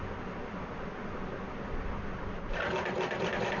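Domestic sewing machine starting to stitch about two and a half seconds in, after a quiet stretch: a rapid, even run of needle and mechanism clicks.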